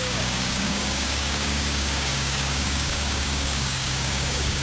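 Motorboat engine running steadily under way, a low drone under a loud, even hiss of wind and water rushing past the hull.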